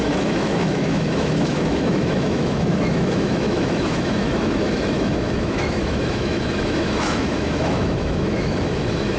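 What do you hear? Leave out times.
Empty flatcars of a freight train rolling past at speed close by: a steady loud rumble and rattle of steel wheels on the rails, with a sharp click now and then.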